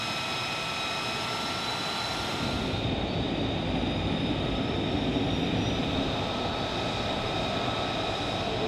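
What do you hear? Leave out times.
F-35B Lightning II's F135 jet engine running at ground idle: a steady high-pitched whine over a broad rushing roar.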